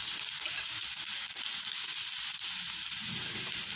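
Chicken pieces, onion and capsicum sizzling in a hot non-stick kadai: a steady frying hiss with scattered small crackles.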